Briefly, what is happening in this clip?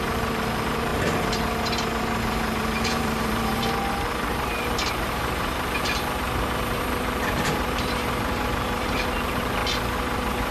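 Engine idling steadily, with scattered light clicks over it.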